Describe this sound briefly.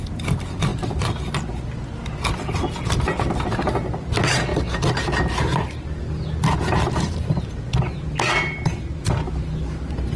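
A large kitchen knife chopping a whole fish into pieces on a wooden chopping board.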